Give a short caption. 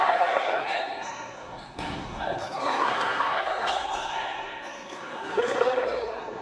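Indoor volleyball rally: repeated sharp smacks of the ball on hands and the floor.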